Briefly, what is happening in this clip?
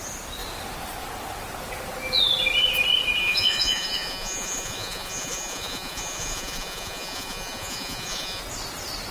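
Wild songbirds singing.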